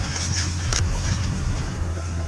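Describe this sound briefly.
Water sloshing and splashing against a kayak and around a landing net, over a steady low wind rumble on the microphone.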